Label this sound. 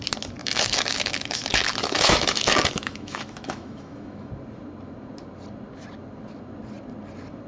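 card pack wrapper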